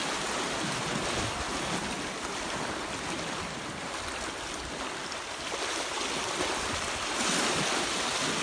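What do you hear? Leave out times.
Small waves washing and lapping around shoreline rocks, a steady hiss of moving water that swells and eases gently.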